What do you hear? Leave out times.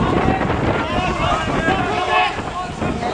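Several voices shouting and calling over one another, the calls of players and onlookers at a canoe polo match, with wind rumbling on the microphone.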